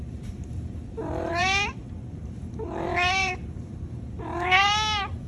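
Domestic cat meowing three times, about a second and a half apart, each meow under a second long and rising then falling a little in pitch.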